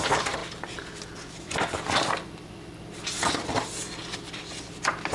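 Paper pages of a spiral-bound planner being turned by hand: four separate rustling page flips, about a second and a half apart.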